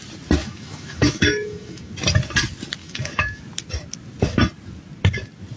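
Burning tree trunk crackling: about ten irregular sharp pops and cracks from the burning wood, one with a brief ring about one and a half seconds in.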